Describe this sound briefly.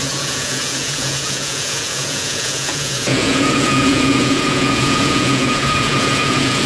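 Twin-shaft industrial shredder running steadily as its rotating cutter discs tear through kitchen aluminium foil. The machine hum carries a steady high whine that drops out abruptly and returns a couple of times, giving way to a brighter hiss.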